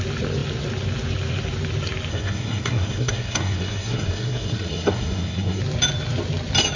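Chopped spice paste, tomatoes and shrimp sizzling in a hot oiled wok as a metal spoon stirs them, with a few sharp clicks of the spoon against the pan. A steady low rumble runs underneath.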